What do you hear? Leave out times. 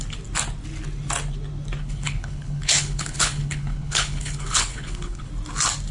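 Potato chips being bitten and chewed: a run of sharp, irregular crunches.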